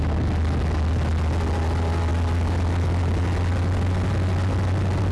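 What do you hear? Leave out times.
Kawasaki Ninja 250/300 parallel-twin running through a Yoshimura slip-on exhaust while riding at a steady pace, heard right beside the muffler: a loud, steady, low exhaust drone.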